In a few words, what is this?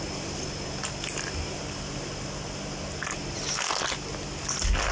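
jar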